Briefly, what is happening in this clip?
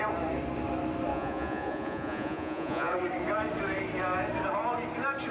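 Talking voices over the steady running note of a Ural 750 cc flat-twin sidecar motorcycle engine.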